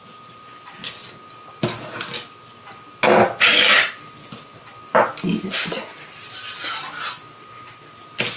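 A paper shadow puppet on wooden dowel rods is handled and lifted off a cardboard board: scattered rustles and knocks, the loudest a sharp clatter and rustle about three seconds in. A faint steady high hum lies underneath.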